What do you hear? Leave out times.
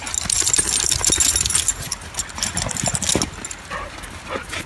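Footsteps crunching in snow, from dogs' paws and a person's boots, in an uneven patter.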